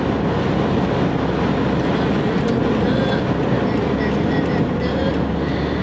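Steady rush of tyre and wind noise heard from inside a car cruising at expressway speed.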